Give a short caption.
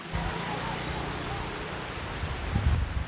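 Steady outdoor hiss with faint voices.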